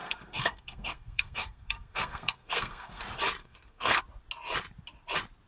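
Ferrocerium fire steel scraped with a striker in short, quick strokes, about three a second, to throw sparks onto fatwood tinder.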